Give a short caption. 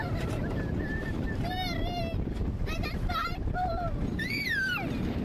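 Steady wind rumble on the microphone of a moving amusement-ride car.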